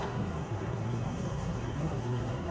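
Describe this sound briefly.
Restaurant kitchen at work.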